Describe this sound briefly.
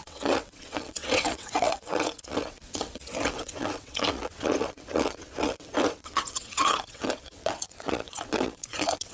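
Close-miked biting and chewing of chalk.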